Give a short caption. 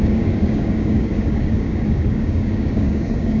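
Cabin noise of a Kia car driving on wet streets.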